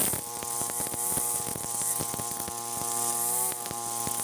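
Ogawa 26cc two-stroke brush cutter engine running at a steady speed, a buzzing tone with small wavers in pitch.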